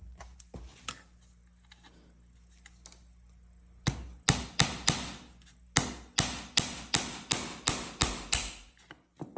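Hammer tapping small 4d nails, their heads clipped off, into a pine board: a dozen or so light, sharp strikes, about three a second, starting about three and a half seconds in, after a few faint handling clicks.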